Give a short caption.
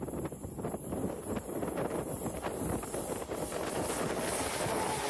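Two SNCF BB 25500-class electric locomotives coupled together passing close by on the line.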